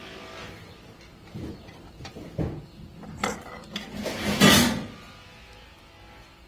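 Handling a small diaphragm carburetor and its loose parts over a steel parts tray: a few light clicks and taps, then a louder clatter a little under four and a half seconds in.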